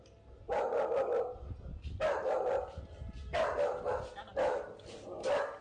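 A dog barking over and over, in loud bouts about a second apart.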